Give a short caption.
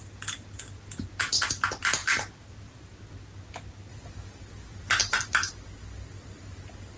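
Quick, sharp clicks and crackles in three short bursts.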